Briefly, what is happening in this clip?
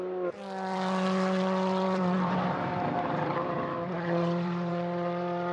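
Rally car engines under hard acceleration.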